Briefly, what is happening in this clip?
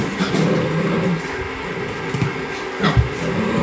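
An Icelandic Sheepdog and puppies play tug-of-war: low growls and paws scuffling on a tiled floor.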